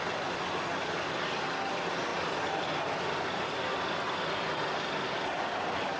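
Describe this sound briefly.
Steady background din of a machinery exhibition tent: an even mechanical noise with an engine-like hum and faint voices mixed in, without any single event standing out.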